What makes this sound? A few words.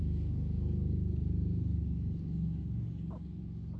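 cat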